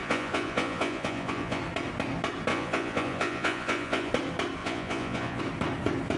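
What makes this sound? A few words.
power hammer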